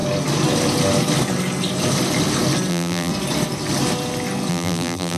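Okra frying in a pan of hot oil: a steady sizzle and bubbling.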